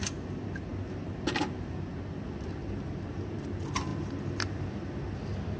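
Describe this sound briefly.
A handful of short metallic clicks and clinks as brake pads are worked out of a disc brake caliper.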